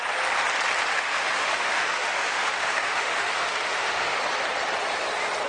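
Crowd applauding steadily, a dense wash of clapping.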